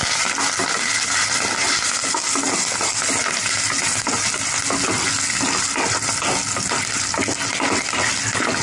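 Tempering of peanuts, cashews, chana and urad dal, green chillies and fresh curry leaves sizzling in hot ghee in a kadhai, stirred with a wooden spatula, with scattered crackles and scrapes through the steady hiss.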